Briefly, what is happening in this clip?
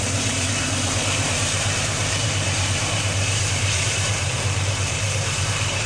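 Canadian Pacific freight train of grain hopper cars rolling past: steel wheels running on the rails over the steady drone of diesel locomotive engines.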